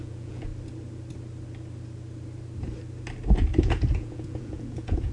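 Computer keyboard keystrokes and clicks, a few faint ones at first, then a quick cluster of them about three seconds in, over a steady low hum.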